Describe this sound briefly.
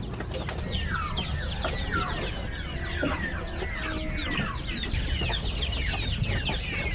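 Farmyard chickens clucking amid many short bird chirps.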